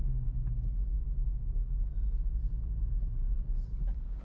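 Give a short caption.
Low road rumble of a moving car heard from inside the cabin.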